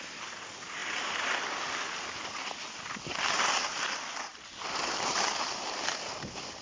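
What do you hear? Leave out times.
Skis scraping and hissing over packed snow during a run, rising and falling in several swells, with wind rushing on the microphone.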